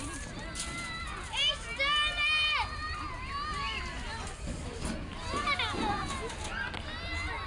koeln, mediapark, playground - children on slide
playground in Mediapark, children having fun on the big slide (binaural, use headphones!)
Köln, Deutschland, 10 October 2010, ~17:00